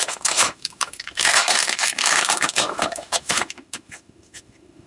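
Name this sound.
card pack wrapper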